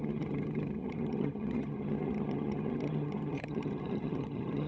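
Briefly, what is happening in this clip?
Honda dirt bike engine running at speed on a desert trail.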